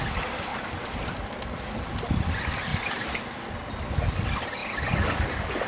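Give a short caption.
Wind gusting on the microphone on an open boat at sea, in uneven swells, with a thin, steady high-pitched whine that cuts out and returns several times.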